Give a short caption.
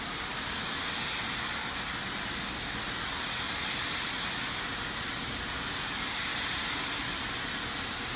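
Compressed-air spray gun hissing steadily as it lays on a coat of metallic paint.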